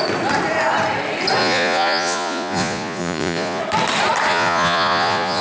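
Basketball bouncing on a hardwood gym floor in play, repeated short thuds echoing in a large gymnasium, with spectators' voices underneath.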